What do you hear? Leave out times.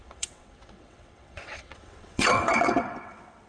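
A steel hand tool working the lip of a cast transmission cover.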